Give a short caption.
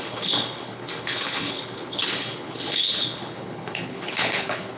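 Vertical window-blind slats clacking and rattling against each other as they are pushed aside, in an uneven run of light clattery knocks.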